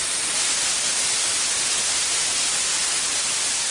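Loud, even static hiss like white noise, strongest in the high frequencies, slowly fading.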